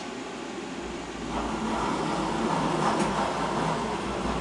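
Fadal vertical machining center's Z axis jogging the spindle head upward, its servo drive and ball screw running with a steady hum that starts about a second in. Two sharp clicks at the very start.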